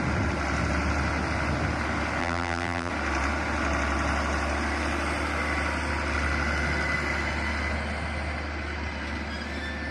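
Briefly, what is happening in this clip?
Hitachi EX100 wheeled excavator's diesel engine running steadily while the machine works.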